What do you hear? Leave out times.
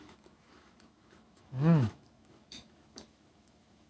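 Eating sounds: a woman chewing a mouthful of rice and spicy fried sardines.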